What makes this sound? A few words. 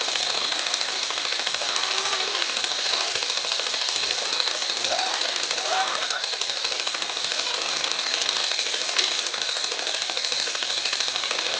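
airsoft gun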